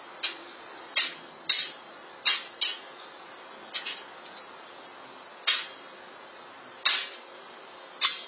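Blue jay pecking at dry cat food in a metal pan: a series of about ten sharp clicks at irregular intervals, over a steady faint hiss.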